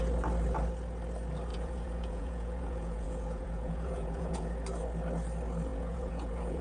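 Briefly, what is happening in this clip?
Chicken and broth simmering in a wok on an induction cooktop: a steady bubbling hiss over the cooktop's low hum.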